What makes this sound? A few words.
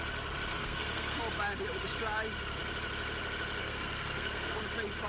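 motorcycle engine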